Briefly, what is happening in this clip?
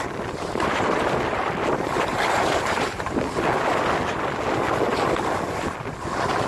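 Wind rushing over the camera's microphone as a skier descends at speed, mixed with skis hissing and scraping over packed, groomed snow.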